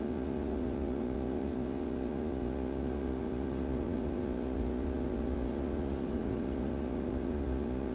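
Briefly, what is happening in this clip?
A steady, unchanging machine hum from a motor or engine running continuously, with a strong low drone.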